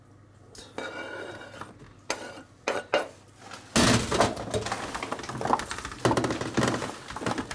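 Chunks of raw squash, potato and beetroot being tossed and mixed by hand on a metal baking tray: a dense clatter of pieces knocking against the tray that starts suddenly about three and a half seconds in, after a few single knocks.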